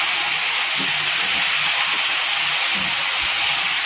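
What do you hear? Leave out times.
Chicken mince with onions and tomatoes sizzling steadily in hot oil in a frying pan.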